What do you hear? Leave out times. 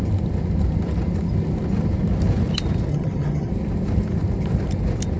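Inside an airliner cabin: the steady low rumble of the engines and wheels as the plane rolls on the ground after landing.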